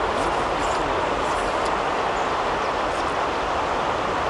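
Flowing river water rushing steadily, an even noise that does not rise or break.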